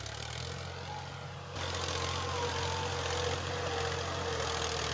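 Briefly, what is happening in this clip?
Ghazi farm tractor's diesel engine running steadily under load while pulling a tillage implement through ploughed soil.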